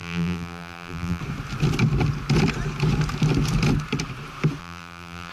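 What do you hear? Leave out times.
Kayak paddle strokes.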